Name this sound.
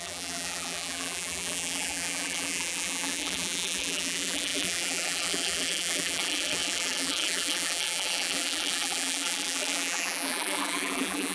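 model steam locomotive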